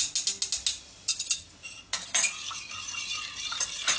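Metal spoons clinking against each other and against a stainless steel pot while stirring liquid: a quick run of clinks over the first couple of seconds, then a few scattered ones, with the loudest clink near the end.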